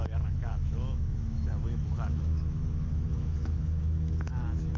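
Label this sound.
wind noise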